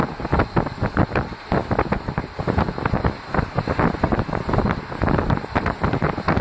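Wind buffeting the microphone aboard a moving train, in quick irregular gusts, over the train's running noise.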